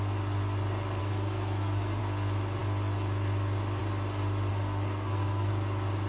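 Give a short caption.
Bush WMNB712EW washing machine in its 1200 rpm final spin, the drum and motor running with a steady low hum.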